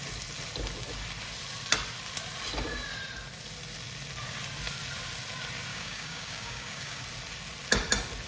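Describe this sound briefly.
Garlic chives sizzling as they are stir-fried in oil in a black kadhai, cooked down until crisp. A slotted metal spatula scrapes through them, clanking sharply against the pan a few times.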